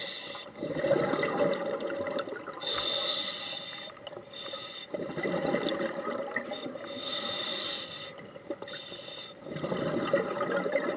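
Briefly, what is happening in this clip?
Scuba diver's regulator breathing underwater.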